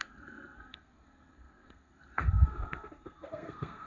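A few faint clicks, then a louder low thump about two and a half seconds in, followed by faint rustling: handling sounds as the camera is swung from the desk up to the ceiling.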